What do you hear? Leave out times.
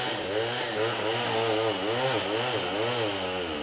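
A chainsaw running, its pitch rising and falling over and over as it is worked.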